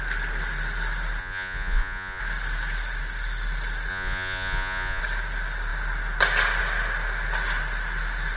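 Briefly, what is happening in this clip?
Indoor ice rink during hockey play.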